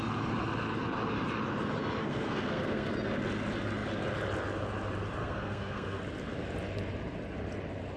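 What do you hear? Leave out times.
Military helicopter flying low over the sea.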